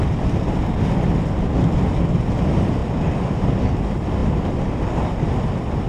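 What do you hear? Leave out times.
Wind buffeting a skier's point-of-view camera microphone while skiing downhill.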